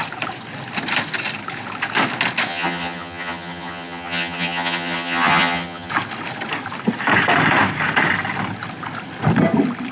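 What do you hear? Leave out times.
Irregular knocks, clacks and rustles of bamboo slats and debris being stepped on and moved about, with a few louder knocks among them.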